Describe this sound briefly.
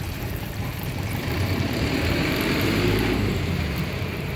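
Steady low rumble of roadside traffic, with a faint hiss of oil frying in a wok.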